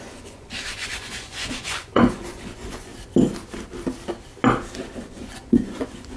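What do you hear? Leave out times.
Wooden rolling pin rolling out thin noodle dough on a floured wooden board: a soft rubbing.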